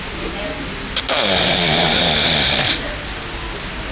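A man's long, strained, wheezy groan that falls in pitch, starting about a second in and lasting nearly two seconds: an imitation of someone straining to get up.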